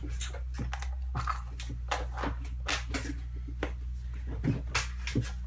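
Hollow plastic surprise egg being handled: a run of light clicks and taps of plastic on plastic, the sharpest about two and a half seconds in. Near the end, plastic eggs clack together as a hand rummages in a plastic tub of them.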